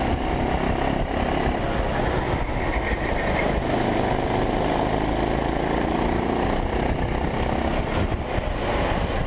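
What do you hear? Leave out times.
Go-kart engine running at racing speed, its pitch rising and falling as the driver works the throttle through the corners, with wind buffeting the onboard microphone.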